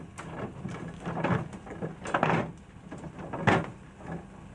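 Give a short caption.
A steam locomotive's ash pan being emptied over the ash pit: a dozen or so irregular bursts of rushing, rattling noise as steam and ash are driven out beneath the engine.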